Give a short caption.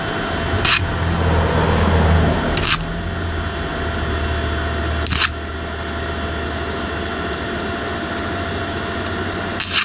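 A cheap flux-core wire-feed welder, turned down low for thin sheet steel, hums steadily.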